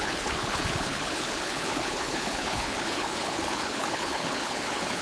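Small mountain stream rushing over rocks: a steady, even rush of running water.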